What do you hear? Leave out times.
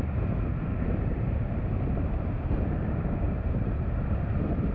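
Steady low rumble of a car driving along a road.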